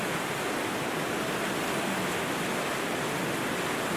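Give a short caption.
Torrential downpour: heavy rain pouring down as a dense, steady roar.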